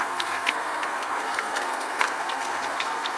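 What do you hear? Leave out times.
Beagle eating dry kibble from a stainless steel bowl: irregular crunches and clicks of kibble against the metal, over a steady background hiss.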